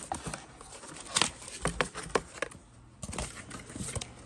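Cardboard boxes and packaging being handled and set down on a carpet: irregular light knocks, taps and rustles, with a couple of sharper knocks in the middle.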